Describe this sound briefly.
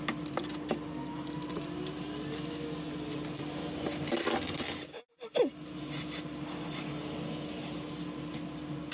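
Scattered light clicks and small rattles of hard objects being handled, over a steady low hum.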